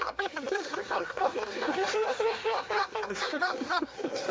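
Loud, continuous human laughter: a rapid, unbroken run of short "ha" sounds.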